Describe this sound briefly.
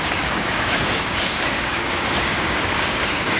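Freight train cars rolling past on the rails: a steady rumble and rattle of steel wheels on track.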